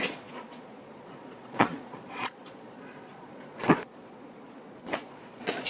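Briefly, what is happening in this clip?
Cardboard shipping box and product packaging being opened and handled: rubbing and scraping of cardboard, with a series of sharp taps and knocks as boxes and packaging are set down on a table.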